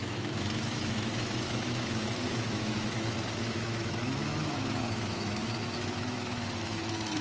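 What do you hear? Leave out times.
Petrol-engined handheld rock breakers running steadily as they hammer into the jade-bearing rock, with the engine pitch wandering slightly.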